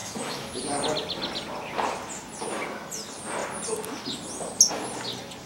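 Saffron finches calling with many short, high chirps, with a quick run of about six ticks about half a second in. A single sharp click about four and a half seconds in is the loudest sound.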